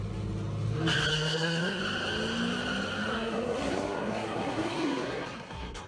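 Cars launching down a drag strip: engines revving hard, their pitch rising steadily for several seconds, with a high tire squeal from about half a second in. Near the end the sound breaks into a few sharp knocks.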